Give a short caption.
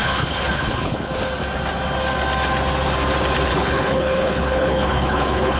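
The Cummins four-cylinder diesel engine of a 1993 Blaw-Knox PF410 tracked asphalt paver running while the paver drives on its tracks, with a steady whine over the engine.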